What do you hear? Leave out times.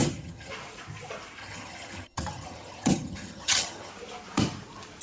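A series of sharp knocks, about six of them spaced irregularly.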